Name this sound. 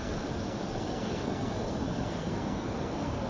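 ocean waves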